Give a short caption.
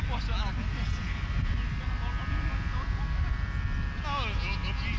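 Distant shouts and calls from football players, over a steady low rumble of wind on the microphone.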